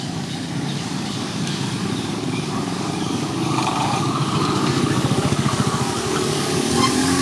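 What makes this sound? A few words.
vehicle engine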